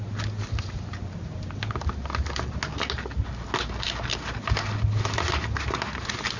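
Clear plastic pocket-letter sleeve crinkling and rustling as lace trim is handled and pushed into its pocket, a faint scatter of small crackles that gets busier about halfway through.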